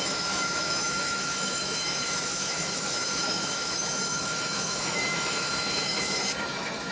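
Horizontal band sawmill running, its band blade cutting lengthwise through a log as the saw head travels along it: a steady mechanical noise with a thin, steady high whine. The sound shifts just before the end.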